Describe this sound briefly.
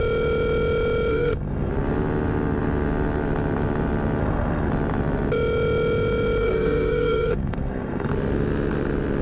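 Telephone ringback tone of an outgoing call.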